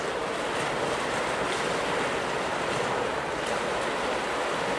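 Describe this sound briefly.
Silence.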